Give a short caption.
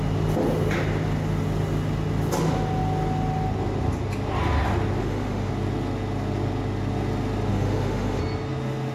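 Horizon HT-30 three-knife book trimmer running: a steady motor hum with irregular sharp clunks and knocks from the machine cycling.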